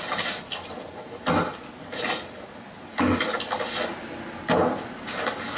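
Three sharp knocks, about a second and a half apart, over fainter background sound.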